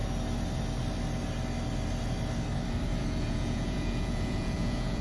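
Split air conditioner's outdoor unit running steadily with its newly replaced R410A compressor and condenser fan, an even hum with a few constant tones, while the system is being charged with refrigerant.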